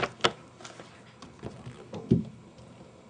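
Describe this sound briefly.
A cat scuffling and pouncing on the floor.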